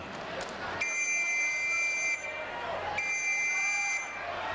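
Two long, high, steady buzzer-like tones over crowd noise: the first lasts about a second and a half, the second about a second, with a short gap between them.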